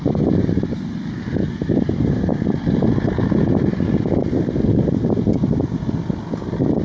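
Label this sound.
motorcycle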